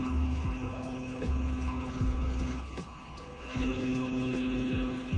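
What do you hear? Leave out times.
CPTink Captain One wireless tattoo pen running with a steady, noisy motor buzz at a high setting.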